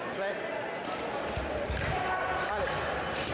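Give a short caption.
Sabre fencers' footwork on the metal piste.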